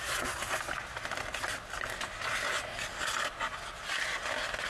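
Paper catalog pages rustling and crinkling as they are turned and pressed flat by hand, in a string of short, irregular rustles.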